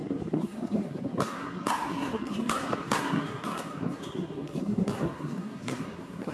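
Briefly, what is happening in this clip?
Pickleball paddles striking a plastic ball during a rally: a string of about ten sharp pocks with a short ring, unevenly spaced, some in quick pairs.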